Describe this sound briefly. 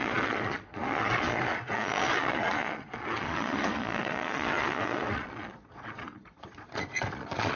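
Hard plastic toy parts clicking and knocking as a Paw Patroller toy truck is handled and its ramp folded out.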